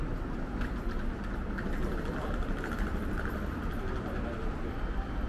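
Steady low rumbling background noise of a busy railway station, with a few faint ticks over it.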